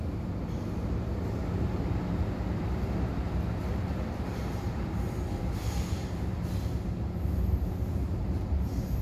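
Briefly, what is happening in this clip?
MTR M-Train electric multiple unit running at speed through a tunnel, heard from inside the car by the door: a steady low rumble of wheels on rail.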